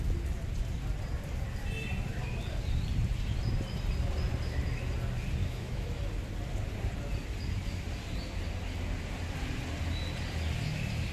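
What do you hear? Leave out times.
Steady hiss of rain falling, with birds chirping briefly now and then and a low rumble underneath.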